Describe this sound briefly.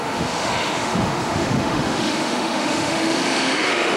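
Jet airliner engines. First comes an Embraer 190 on its takeoff roll.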